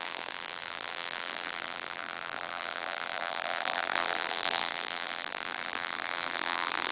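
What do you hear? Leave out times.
Road traffic on a wet road.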